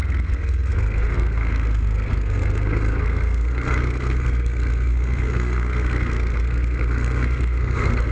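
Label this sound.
ATV engine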